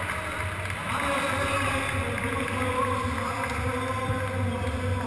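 Indistinct voices of people talking in a large sports hall, over a steady low hum.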